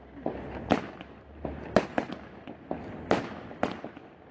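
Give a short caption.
Fireworks display.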